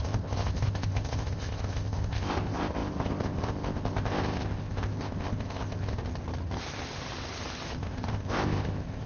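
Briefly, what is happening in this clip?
Big-tire drag race car's engine idling at the strip, a loud, heavy low rumble with a few short surges.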